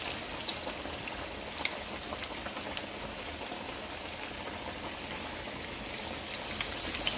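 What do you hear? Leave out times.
Beer-battered haddock fillets deep-frying in hot canola oil in a frying pan: a steady sizzle full of small crackles and pops. It starts sharply as the first fillet is lowered in, and swells louder now and then.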